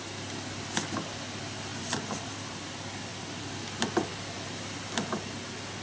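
A Nest Thermostat E clicking as it is turned and pressed by hand: four quick pairs of short clicks, spaced unevenly.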